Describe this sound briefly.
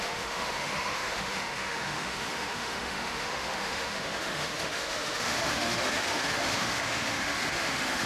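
Toy trains running on their track loops: a steady whir of small electric motors mixed with the rattle of wheels over the track joints.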